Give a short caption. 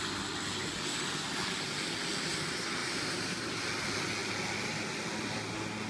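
Propeller aircraft engines running steadily on the airfield.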